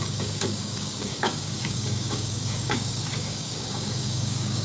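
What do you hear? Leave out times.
Thread tap being turned by hand in a tap handle, re-cutting worn-out mount-bolt threads in a Kohler K321's aluminum oil pan.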